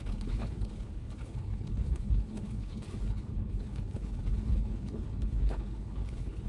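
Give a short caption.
Steady low rumble of a car driving on wet roads, heard from inside the cabin, with scattered taps of rain on the windscreen.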